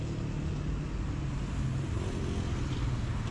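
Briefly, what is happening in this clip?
Outdoor road-traffic noise: a steady low rumble of motor vehicles.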